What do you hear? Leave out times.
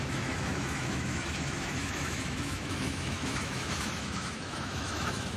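A Union Pacific freight train rolling past, a steady, even noise of its wheels and cars on the rails.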